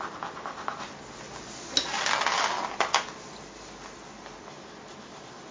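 Wooden cuticle stick pressing and rubbing on a thin sheet of gold embossing foil: a sharp tick about two seconds in, about a second of scratchy rubbing, another tick, then faint.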